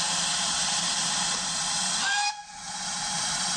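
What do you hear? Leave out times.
Standing steam locomotive hissing steadily with escaping steam, with steady tones in the hiss.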